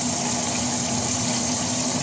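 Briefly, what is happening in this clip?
Pork and tofu frying in hot oil in a nonstick pan.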